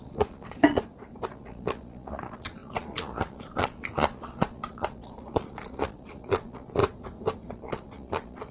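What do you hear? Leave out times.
Close-miked chewing of radish kimchi fried rice.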